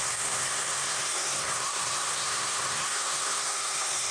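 Craftsman electric chainsaw running at a steady high whine as its chain cuts into a tree stump. Near the end the whine starts to drop in pitch as the motor winds down.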